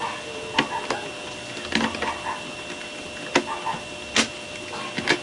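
Irregular light clicks and taps of a hard drive in its metal caddy being fitted into the plastic drive bay of an HP Compaq Presario CQ61 laptop, about eight in all. The sharpest click comes about three-quarters of the way through.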